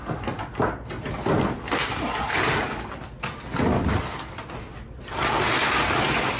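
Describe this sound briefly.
Gift wrapping paper crinkling and tearing as a present is unwrapped.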